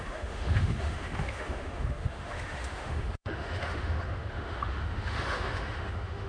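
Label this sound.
waves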